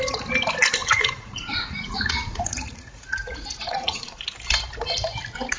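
Jet of water from a small submersible fountain pump running at maximum discharge, splashing back into a basin of water in a steady stream of small irregular splashes.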